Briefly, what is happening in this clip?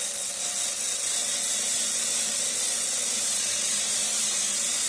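Angle grinder with a cut-off disc grinding a spiral groove into a metal shaft that turns slowly in a lathe chuck, cutting a screw for a plastic extruder: a steady, high-pitched grinding hiss.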